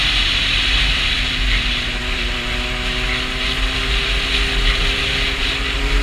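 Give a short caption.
Honda CB600F Hornet's inline-four engine running at light throttle in low gears.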